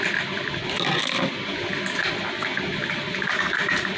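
Scissors cutting at a plastic Mini Brands capsule ball, then plastic clicking and paper crinkling as the ball's segments are pulled open. The loudest rustle comes about a second in.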